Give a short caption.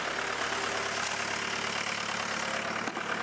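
Diesel engine idling steadily.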